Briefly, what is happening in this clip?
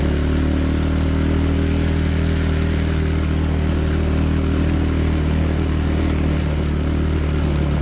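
Dirt bike engine running steadily as the bike is ridden along a dirt track.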